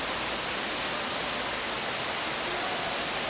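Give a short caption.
Steady rushing of running water, an even noise that does not change, with faint voices at a few moments.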